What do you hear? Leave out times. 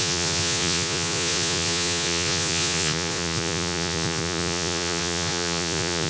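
Shrimp frying in oil in a stainless steel pan, a loud sizzling hiss, over a steady humming drone.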